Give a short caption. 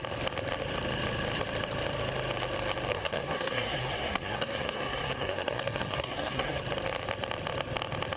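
Supermoto motorcycle engine running steadily while under way, with no clear revving up or down.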